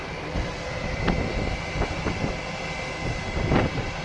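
Jet airliner engines running: a steady rush with a thin, steady high whine, from an Airbus A320 taxiing and a Boeing 777 on its landing rollout. A few short knocks sound over it.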